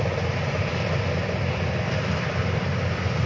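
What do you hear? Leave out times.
Yanmar combine harvester's diesel engine and threshing gear running steadily under load while cutting rice.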